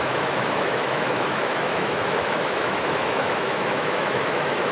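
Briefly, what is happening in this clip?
Stream water running steadily in a continuous rushing wash, with a faint steady high-pitched tone above it.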